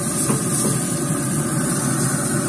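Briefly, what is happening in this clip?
Pellet grill running with its lid open: a steady roar of fire and fan over steaks on the grate.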